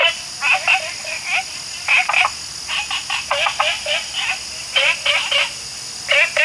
青蛙ㄚ 婆的家, Taomi Ln., Puli Township - Frogs chirping
Frogs chirping, Small ecological pool
Zoom H2n MS+XY